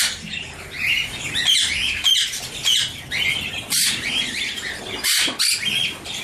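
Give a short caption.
Young Alexandrine parakeets calling nonstop in short, raspy squawks and chatters, several birds at once, with two rising whistles among them.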